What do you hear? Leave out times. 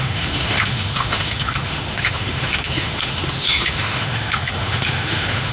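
A person eating with her fingers: chewing and lip smacking, heard as many irregular, sharp wet mouth clicks over a steady low background hum.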